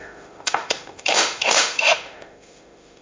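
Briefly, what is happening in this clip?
Clicks and knocks of hands working a motorcycle brake caliper with a hand tool.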